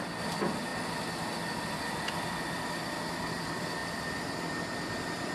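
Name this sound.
nail machine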